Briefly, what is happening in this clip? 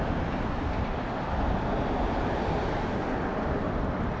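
Street traffic heard from a bicycle on the move: a steady rush of road noise with a deep rumble and passing vehicles.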